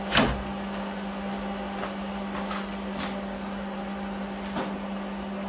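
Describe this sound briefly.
Steady low electrical hum from a battery charger on a 1982 Pontiac Trans Am.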